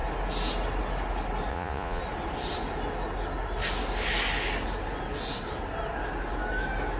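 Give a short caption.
Outdoor ambience: insects chirping in a fast, even pulse with birds calling.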